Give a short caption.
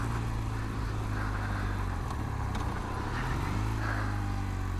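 Motorcycle engine running while the bike slows in traffic, its pitch falling.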